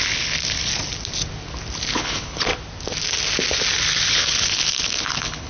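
Thick icy slime being poked and stretched in its plastic tub by fingers, making a crinkly, crackling sound with several sharp pops; the crackling thins out in the middle and comes back louder in the second half.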